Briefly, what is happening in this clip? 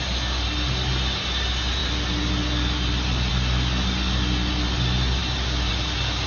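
Electric car polishing machines with foam pads running on a car's paintwork: a steady motor hum and whir, with a thin high whine through most of it.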